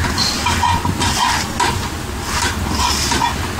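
A hand mixing and pressing cauliflower florets coated in damp gram-flour batter around a stainless steel bowl, with soft squishing and irregular light taps and clicks against the steel.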